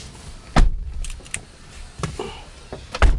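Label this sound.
car suspension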